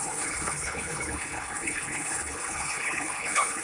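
Chicken pieces with spices cooking in oil in a steel pot: a steady sizzling hiss, with one sharp clink about three and a half seconds in.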